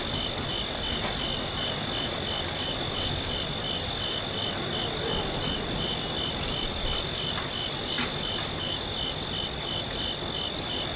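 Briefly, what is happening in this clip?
Crickets chirping in a steady, even pulse over a low background rumble.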